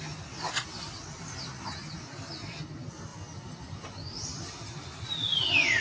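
An animal call: a loud high cry sliding down in pitch over about a second near the end, led in by a short rising chirp. Faint chirps and a single sharp click come earlier.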